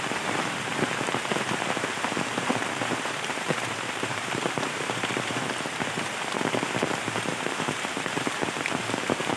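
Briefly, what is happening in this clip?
Heavy rain falling steadily on bamboo foliage and dry leaf litter, a dense hiss full of small ticks from individual drops.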